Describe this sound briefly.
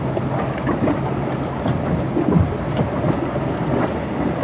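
Small fishing boat's engine running low, under steady wind and water noise on the open sea, with a few sharp knocks on the boat.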